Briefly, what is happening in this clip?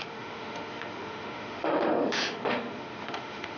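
Metal tool clicking and scraping against the plastic top cover of an Echo CS-355T chainsaw as the cover is worked loose: scattered sharp clicks.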